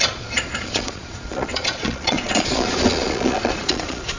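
Scattered small clicks and rustling as an electrical wire is handled and routed along a tractor's frame and hydraulic lines, busiest in the middle.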